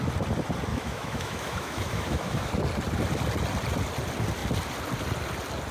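Mountain stream rushing over rocks, a steady roar of water, with irregular low buffeting on the microphone.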